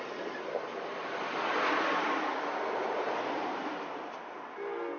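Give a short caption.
Amtrak Cascades passenger train passing close, its wheels clacking and rattling over the rails.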